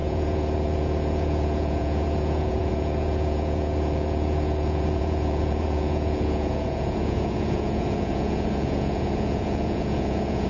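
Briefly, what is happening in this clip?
Piston engine and propeller of a light single-engine airplane droning steadily in flight, heard from the cockpit.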